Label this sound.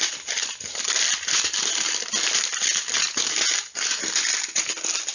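plastic bag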